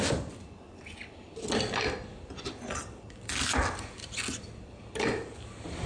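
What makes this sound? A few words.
hand blender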